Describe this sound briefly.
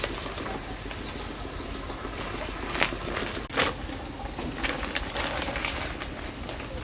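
Rustling of leaves, branches and a plastic bag as fruit is picked by hand and tipped into a woven basket, over a steady high-pitched insect drone.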